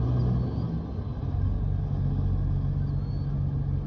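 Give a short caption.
Semi truck's diesel engine pulling a loaded lowboy trailer.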